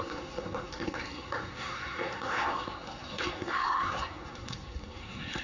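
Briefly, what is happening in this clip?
Sharp cracks of tennis balls being struck and bouncing on hard courts.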